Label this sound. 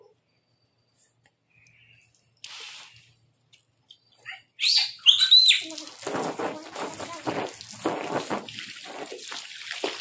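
water splashing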